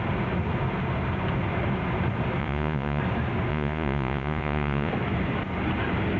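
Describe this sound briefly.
Steady low rumble and hiss of an airliner cabin on the ground at the gate, with no distinct events.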